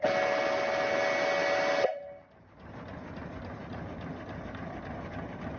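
Antique brass three-chime steam whistle on a live steam boiler, blown with a brief toot and then a loud blast of about two seconds, several tones sounding together as a chord, cut off sharply. Afterwards the small steam engine keeps running steadily underneath.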